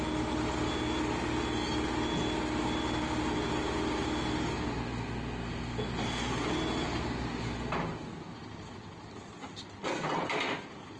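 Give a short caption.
Komatsu PC38UU mini excavator's diesel engine running with a steady hydraulic drone as the machine tracks up onto a truck bed, with a high repeated beep.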